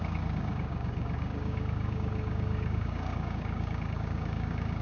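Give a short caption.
Ford 1520 tractor's three-cylinder diesel engine running.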